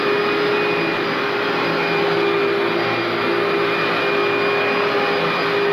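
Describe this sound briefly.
Commercial upright vacuum cleaner running over carpet: a steady motor tone over the rush of air.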